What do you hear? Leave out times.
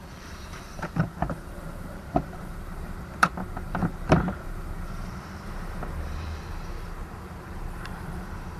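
A camper's hinged window being unlatched and pushed open: scattered clicks and knocks from the plastic latches and frame over a steady faint hiss.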